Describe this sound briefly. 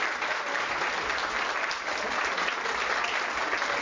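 Room full of seated dinner guests applauding: dense, steady clapping of many hands.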